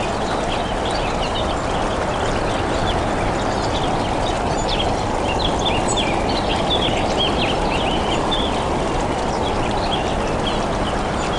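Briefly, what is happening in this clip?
Steady rushing wind and road noise from a vehicle moving along the road, with scattered high, scratchy chirps from roadside wildlife coming and going in clusters.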